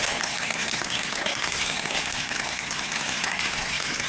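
Congregation applauding: many hands clapping at a moderate level.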